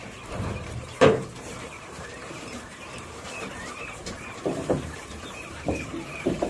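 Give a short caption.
Caged quail chirping, with scraping and scattered knocks as manure trays are handled and emptied into a wheelbarrow.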